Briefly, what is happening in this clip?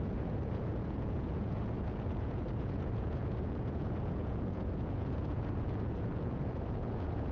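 Biplane in flight: engine and propeller running steadily, mixed with wind rushing over a tail-mounted camera's microphone, with no change in level throughout.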